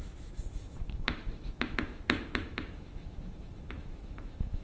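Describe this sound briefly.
Chalk writing on a blackboard.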